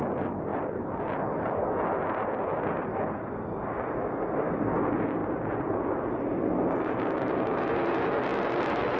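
F-35A Lightning II's single Pratt & Whitney F135 turbofan in afterburner on a pass: a loud, rough jet rumble that turns sharper and crackles from about six and a half seconds in as the jet closes in.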